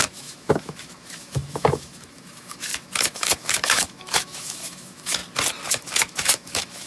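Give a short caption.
Wisdom of the Oracle deck being shuffled by hand: bursts of quick, sharp card strokes with short pauses between them, as the cards are mixed before one is drawn.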